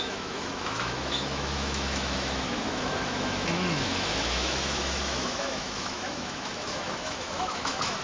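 A man's closed-mouth "mmm" hum of enjoyment while chewing a soft mochi. The hum swoops up and back down in pitch about three and a half seconds in. Steady street background noise runs underneath, and a few sharp clicks come near the end.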